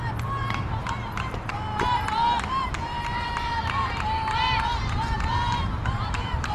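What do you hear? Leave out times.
High-pitched girls' voices calling and chanting drawn-out cheers, one call after another.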